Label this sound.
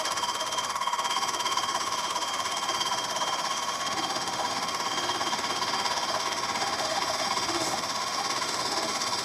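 milling machine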